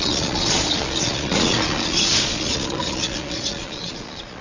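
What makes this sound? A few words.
cutlery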